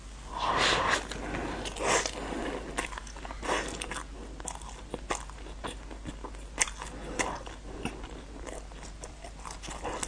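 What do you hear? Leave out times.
A person biting and chewing crunchy food close to a clip-on microphone, with sharp crunches and mouth clicks at irregular intervals and a few longer stretches of chewing.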